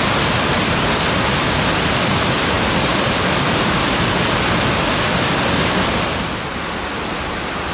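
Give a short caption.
Rushing water: a steady, even roar of a waterfall or fast mountain stream.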